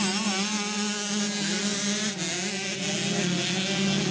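Small two-stroke youth motocross bike engines revving, their pitch wavering up and down as bikes ride close by, then settling into a steadier drone of several bikes further off.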